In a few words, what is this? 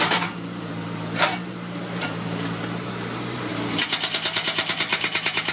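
hydraulic breaker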